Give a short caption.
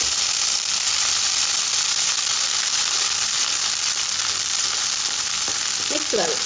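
Hot oil and butter with cumin seeds sizzling as cooked rice is added to the pan.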